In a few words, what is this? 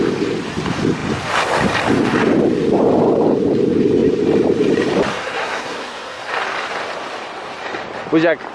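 wind noise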